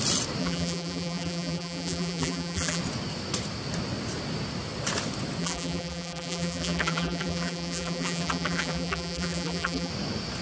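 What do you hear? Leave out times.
Insects chirring steadily at a high pitch, with irregular light clicks and knocks scattered through, a few of them sharper than the rest.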